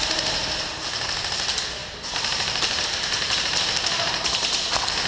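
Airsoft electric guns firing on full auto in rapid bursts, a dense run of clicks with a short pause a little over one and a half seconds in.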